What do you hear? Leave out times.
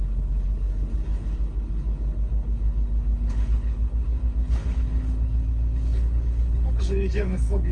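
Autosan Sancity M12LF city bus pulling away, heard from the driver's seat.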